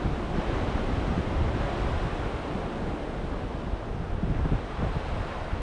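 Wind buffeting the microphone in gusts over the steady wash of ocean surf.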